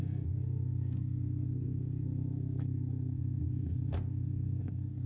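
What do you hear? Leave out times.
Mitsubishi Lancer Evolution X's turbocharged 2.0-litre four-cylinder idling steadily through a catless exhaust.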